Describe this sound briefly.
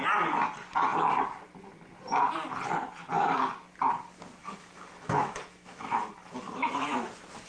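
Great Dane puppies growling at each other while play-fighting.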